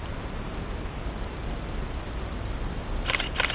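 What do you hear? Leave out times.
Camera self-timer counting down.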